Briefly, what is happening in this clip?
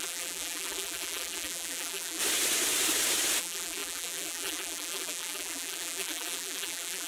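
Small waterfall falling down a rock face into a rocky pool: a steady, even rush of water, mostly a high hiss.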